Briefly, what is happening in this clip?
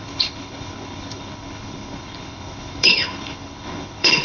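Metal serving spoon and fork clinking against a ceramic plate and bowl while salad is dished out.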